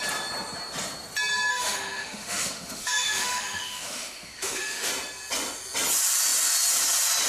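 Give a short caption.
Steam train on rails: a rhythmic clatter of wheels with ringing, squealing tones.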